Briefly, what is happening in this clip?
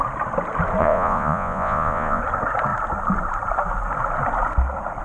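Muffled underwater noise from a camera held below the sea surface while snorkeling.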